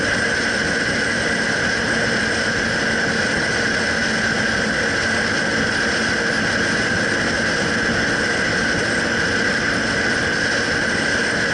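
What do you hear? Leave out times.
Motorcycle engine running at a steady cruising speed, picked up by a camera mounted on the handlebars, together with road and wind noise. The pitch holds even throughout, with no gear changes or revving.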